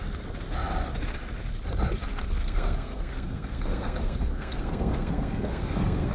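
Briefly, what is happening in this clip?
Mountain bike descending a rough dirt singletrack at speed: wind buffeting the action camera's microphone, with steady tyre rumble and frequent clattering knocks as the bike runs over rocks and roots.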